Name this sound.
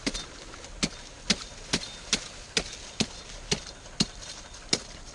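machete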